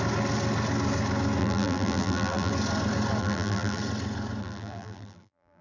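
BNSF diesel freight locomotive passing, its engine running with a steady low drone over a broad rush of train noise. The sound fades out about four and a half seconds in and is silent by six.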